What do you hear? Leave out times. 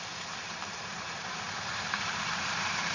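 A pickup truck driving past.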